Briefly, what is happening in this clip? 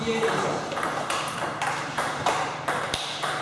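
Table tennis balls clicking off bats and tables in rallies, with hits from a neighbouring table running together into a near-continuous patter.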